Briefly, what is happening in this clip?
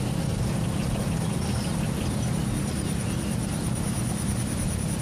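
Outdoor ambience: a steady low rumble.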